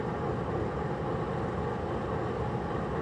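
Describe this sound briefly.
Norfolk Southern GE diesel-electric locomotive idling at a standstill, its engine running steadily.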